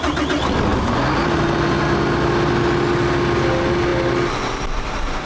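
Large farm-machinery engine running nearby, its pitch rising about half a second in and then holding steady before dropping away near the end.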